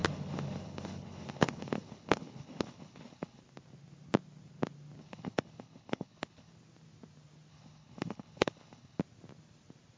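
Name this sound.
bus engine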